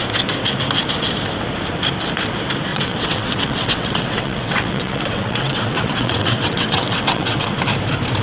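Scissors cutting through paper along a curve: a quick series of small snips, coming in runs with short pauses between.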